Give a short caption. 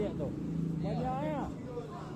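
Open fish-market hall.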